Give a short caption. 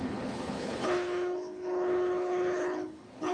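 Electric train running at the platform, a steady rumble with a low hum from the locomotive.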